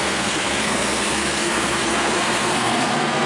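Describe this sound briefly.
A pack of NASCAR Whelen Modified race cars at speed, their V8 engines running together in a loud, continuous drone.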